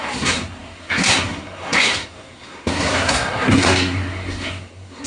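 Footsteps crunching and scuffing on the rocky, gritty floor of a mine tunnel, at a walking pace of about one step every three quarters of a second.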